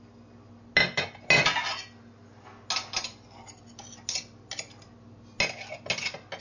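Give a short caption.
Metal parts of a Tasin electric meat grinder's head clicking and clinking as they are handled and taken apart over a ceramic bowl while the motor is off.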